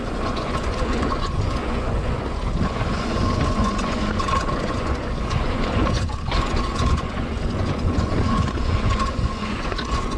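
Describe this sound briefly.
Mountain bike riding fast down a dirt and gravel forest trail: wind buffeting the microphone and the tyres running over the dirt, with the bike knocking and rattling over bumps.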